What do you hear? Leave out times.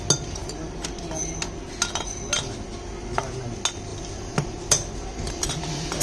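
Freshly sand-cast brass diyas clinking against each other and against steel tongs as they are picked up and set down, a run of irregular sharp metal clinks.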